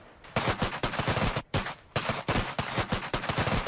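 Handgun fire from several shooters on a firing line, many shots a second overlapping in ragged volleys. It starts about half a second in, with a brief pause near the middle.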